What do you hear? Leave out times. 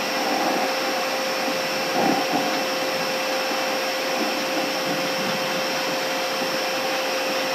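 Steady flight-deck noise of an Airbus A380 cockpit while taxiing: an even air-conditioning and equipment hiss with several faint, steady whining tones.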